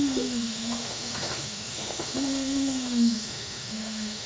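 Water splashing and dripping in a bathroom sink as a wet shark hand puppet is washed in it, with a few small clicks. Three low drawn-out tones, each falling slightly in pitch, come near the start, halfway through and near the end.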